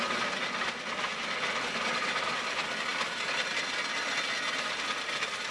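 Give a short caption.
Steam traction engines and steam road rollers running along a road, a steady hissing, clanking mechanical noise of steam engines at work.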